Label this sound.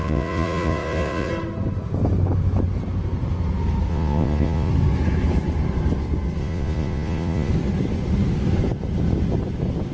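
freight train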